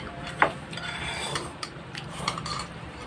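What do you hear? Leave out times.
Chopsticks and a spoon clinking and tapping against ceramic bowls as noodles are lifted and eaten: a scatter of light clicks.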